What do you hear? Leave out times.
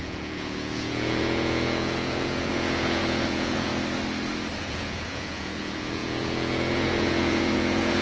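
Aprilia Tuono motorcycle engine heard on board, accelerating through the gears: its pitch climbs in several runs and drops back between them at each gear change, over steady wind rush.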